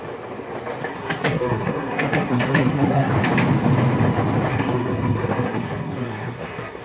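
Two-car electric train of the Ryutetsu Nagareyama Line passing over a river bridge. Its rumble swells to its loudest in the middle and then fades, with the wheels clicking over the rail joints in the first half.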